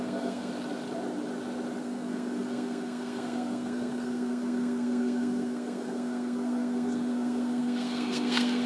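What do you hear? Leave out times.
A steady low mechanical hum holding one constant pitch.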